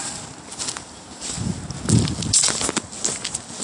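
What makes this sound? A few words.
footsteps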